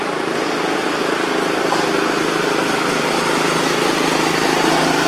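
Steady background hum and hiss with a faint low drone, like distant engine noise, and a faint click about two seconds in.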